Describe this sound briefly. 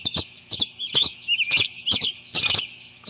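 Recorded calls of purple martin and tree swallow, played one after another.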